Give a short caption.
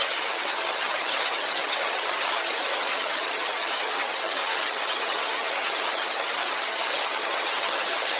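Steady rain falling, an even hiss of many drops that holds at the same level throughout.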